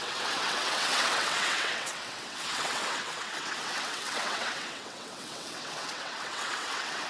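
Small sea waves washing in and out on a pebble beach, the surf swelling and easing in several surges.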